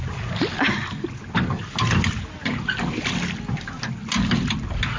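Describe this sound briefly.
A rowboat being rowed.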